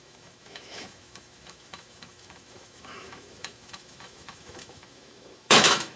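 The compound slide of an Atlas lathe is cranked by hand, with faint light clicking from the handle and feed screw. The gib screws are backed off, so it cranks freely. A brief loud noise comes near the end.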